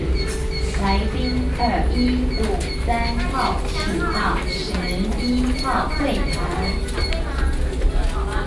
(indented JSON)
{
  "title": "Guangming Rd., Beitou - In the bank",
  "date": "2013-12-05 15:26:00",
  "description": "In the bank, Binaural recording, Zoom H6+ Soundman OKM II",
  "latitude": "25.14",
  "longitude": "121.50",
  "altitude": "21",
  "timezone": "Asia/Taipei"
}